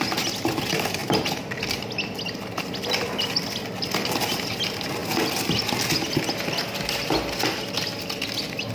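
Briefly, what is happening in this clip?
Serama chicks pecking at feed and mealworms on newspaper, with many quick irregular taps and paper rustle, and high peeping throughout.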